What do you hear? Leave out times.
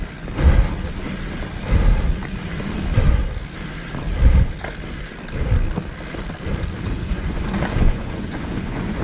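Electric mountain bike riding up a dirt trail.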